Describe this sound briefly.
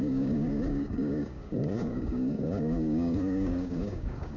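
Yamaha YZ250X two-stroke dirt bike engine being ridden hard.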